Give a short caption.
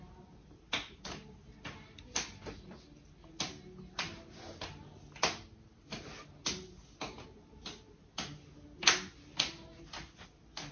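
Comb and fingers working through thick, coiled hair close by.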